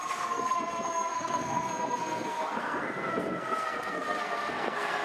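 Fire engine siren winding: its pitch sinks slowly, rises sharply about halfway through, then sinks slowly again, over steady street noise.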